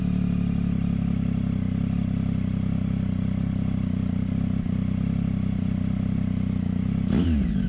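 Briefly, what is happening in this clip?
Triumph Tiger 800 XC's three-cylinder engine idling through a Black Widow oval aftermarket end can.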